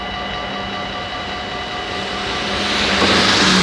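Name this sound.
railroad crossing bell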